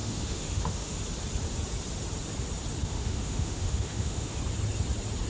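Steady outdoor background noise: an irregular low rumble, like wind on the microphone, under a faint even high hiss, with one faint tick about half a second in.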